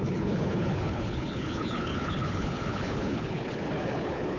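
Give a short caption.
A train passing close by.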